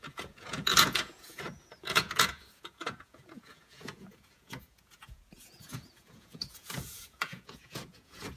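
The plastic instrument-cluster bezel of a 2003-2004 Mustang SVT Cobra being worked loose and pulled from the dash by hand. Irregular clicks and plastic rubbing and scraping, with a few longer scrapes about one, two and six and a half seconds in.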